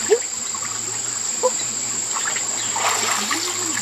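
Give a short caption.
Water splashing and trickling as hands grope through a shallow, muddy stream pool for fish, with a few sharper splashes or knocks and a steady high-pitched tone above the water noise.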